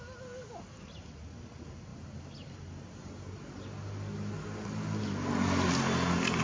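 A motor engine running, growing steadily louder over the last few seconds, with a short wavering squeal right at the start and a few sharp knocks near the end.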